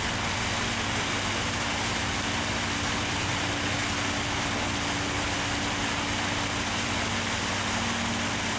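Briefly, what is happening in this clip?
Water pumps running steadily with a deep engine hum as a sunken boat is pumped out.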